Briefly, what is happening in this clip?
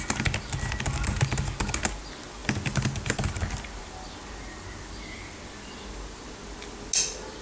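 Computer keyboard typing in irregular bursts of keystrokes, with short pauses between them.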